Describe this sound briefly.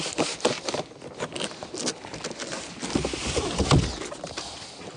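Cardboard boxes scraping and rustling as a large boxed solar panel suitcase is slid out of its outer shipping box.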